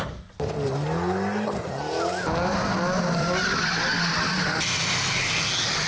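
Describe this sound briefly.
Drift cars at full throttle, engines revving up and down with tyres squealing, cut together from several clips.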